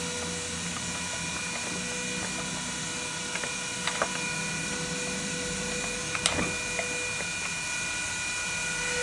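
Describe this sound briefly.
An electric motor running steadily with a high whine, with a few light clicks as parts are handled.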